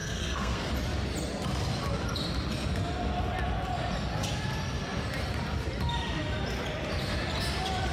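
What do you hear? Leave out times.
Echoing din of a large gym hall: indistinct voices, with basketballs bouncing on the hardwood floor.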